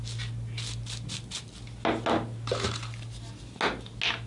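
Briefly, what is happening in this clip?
Plastic ink-applicator bottles and their snap caps clicking and knocking against a wooden tabletop, a few sharp clicks mostly in quick pairs, over a steady low hum.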